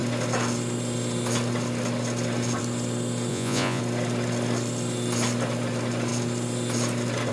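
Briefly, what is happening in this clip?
Hydraulic forging press running: its electric motor and pump give a steady hum throughout.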